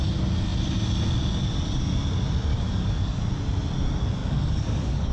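Quadcopter drone propellers whirring in flight: a steady high whine over a dense low rumble.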